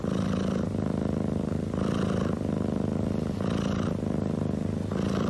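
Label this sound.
cat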